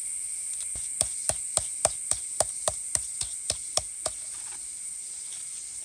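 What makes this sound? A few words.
stone mortar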